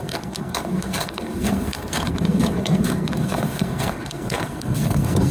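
Footsteps in snow: a run of irregular short clicks and scuffs. Near the end come two loud knocks as the car door is handled.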